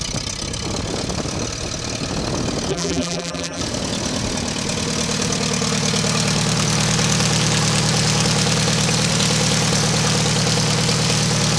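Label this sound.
tractor engine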